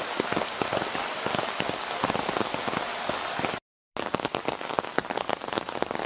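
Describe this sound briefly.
Steady rain falling, a continuous hiss with many individual drops pattering.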